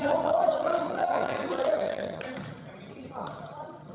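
A basketball bouncing on an indoor sports-hall floor, with players' voices calling out over it, loudest in the first couple of seconds, in a large echoing hall.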